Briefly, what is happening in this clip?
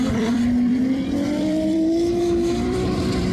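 Drift cars' engines revving hard, their pitch rising and falling over and over, with tyre squeal as the cars slide sideways through the corners on spinning rear wheels.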